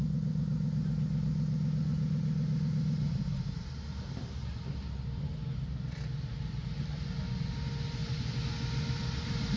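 V8 engine of a Shelby Cobra replica roadster rumbling steadily through its side pipes as it rolls past at low speed, dropping off about three seconds in. The sound builds again near the end as a second Cobra replica pulls up.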